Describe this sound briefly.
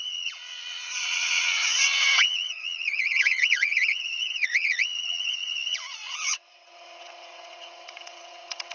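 A cordless power tool's motor whining at a high pitch in three bursts, its pitch wavering and sagging as it cuts into wood.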